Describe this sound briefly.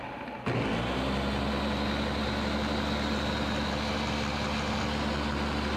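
Countertop blender motor running, pureeing chopped fruit, carrots and beets with juice into a thick drink.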